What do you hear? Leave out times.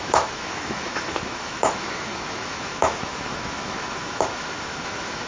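A smartphone being tapped.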